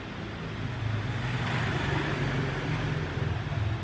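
Steady motor hum, like a motor vehicle passing, swelling from about a second in and easing off near the end.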